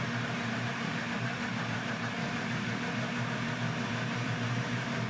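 Philco electric blender running steadily at speed, mixing a thin liquid cake batter of milk, oil, egg and sugar.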